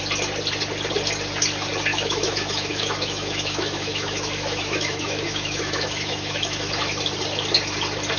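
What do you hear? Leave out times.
Steady trickling and small splashes of water in a koi pond, over a low, steady hum.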